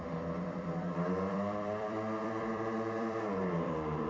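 Speedway motorcycles' 500 cc single-cylinder engines racing round the track, their pitch rising about a second in, holding high, then dropping about three and a half seconds in.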